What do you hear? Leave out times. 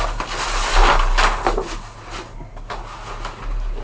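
A large paper art poster rustling and flexing as it is handled and lifted up, with a few light knocks.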